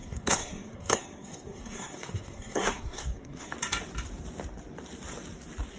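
Thin plastic wrapping crackling and crinkling as it is peeled off a cardboard box, with irregular sharp crackles and a few louder snaps.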